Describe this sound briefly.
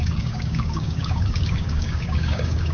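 A shallow stream trickling and dripping over rocks, a steady babble of many small quick splashes.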